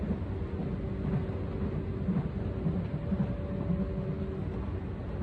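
A Tokyu 8500 series electric train stands idle at an underground platform, giving a loud, steady low rumble with a steady electrical hum from its onboard equipment.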